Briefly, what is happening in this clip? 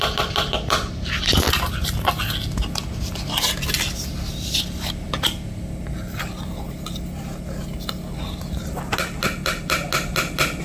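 A plastic snack packet handled by hand: quick runs of clicks and crinkles as fingers tap and press it.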